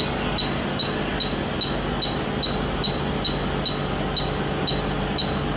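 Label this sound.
apex locator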